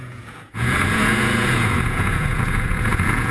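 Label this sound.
snowmobile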